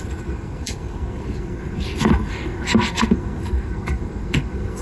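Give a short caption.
Handling sounds from a cardboard gift box and a walnut-wood Bluetooth speaker.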